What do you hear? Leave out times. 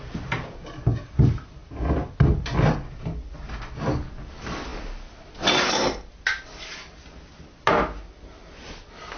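A wooden fold-down wall table being put up: the hinged board knocking and scraping as it swings up, and a wooden leg set under it.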